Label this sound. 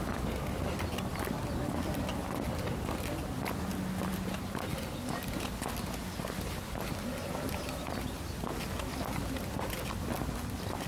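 footsteps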